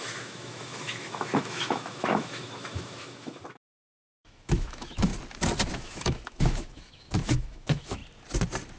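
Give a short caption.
Footsteps.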